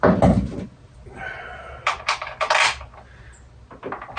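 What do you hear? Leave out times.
Handling noises as a hard plastic dirt-bike front fender is worked into place: scattered knocks, clicks and short scrapes.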